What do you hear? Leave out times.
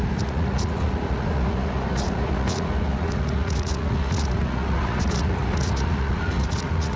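JR West 117 series electric train running at a steady speed, heard from inside the carriage: a low rumble of wheels on the rails under a steady hum from the traction motors and gears, with irregular sharp clicks and rattles throughout.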